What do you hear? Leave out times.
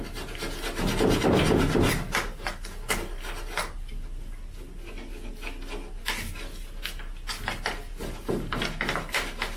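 Hair-dye tint brush stirring and scraping dye cream around a plastic bowl: an irregular rubbing and scratching.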